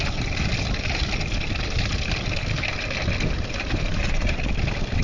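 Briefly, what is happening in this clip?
A motor vehicle's engine running steadily, with wind rumbling on the microphone, as it travels just ahead of a pair of trotting bullocks pulling a racing cart.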